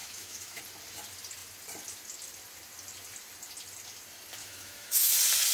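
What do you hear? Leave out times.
Food sizzling in hot oil in a metal karahi.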